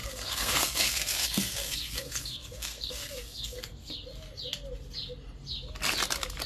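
Birds calling in the background: a steady run of short arched notes, about three a second, with thin higher chirps alongside, and stretches of rustling noise in between.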